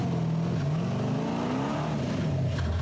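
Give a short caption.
Big-block V8 engine of a rock-crawling truck on 47-inch tires revving up and down again and again under load as it climbs a rocky ledge.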